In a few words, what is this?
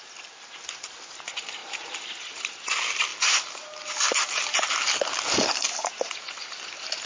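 snow crunching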